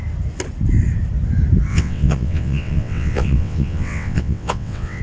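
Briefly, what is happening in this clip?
Football kicks and goalkeeper catches: scattered sharp thuds of the ball being struck and caught, a few of them loud, over a low rumble of wind on the microphone.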